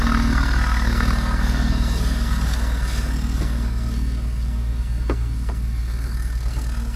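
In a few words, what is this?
aircraft engine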